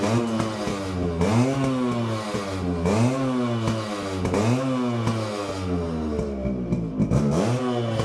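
Yamaha RX 100's two-stroke single-cylinder engine being revved in repeated throttle blips, about one every second and a half, each rising quickly and falling back toward idle.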